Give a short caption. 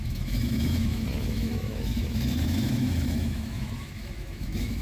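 A muscle car's V8 runs as the car rolls slowly past at low speed.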